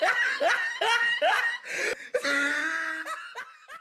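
High-pitched laughter in repeated short 'ha' strokes, about two or three a second, with one longer held laugh in the middle, fading out near the end.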